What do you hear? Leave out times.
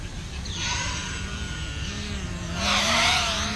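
Overcharged LiPo battery cells venting gas inside a steel ammo can.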